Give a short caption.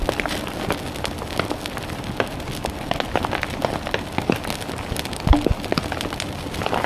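Small kindling fire crackling, with irregular sharp pops and ticks: wet pine twigs burning in a small flame atop an upside-down fire lay. Twigs are shifted by hand now and then.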